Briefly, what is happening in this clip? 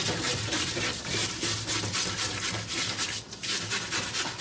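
The fine scales of a whole greater amberjack being scraped off by hand in a steel sink, in fast, even strokes, with tap water running.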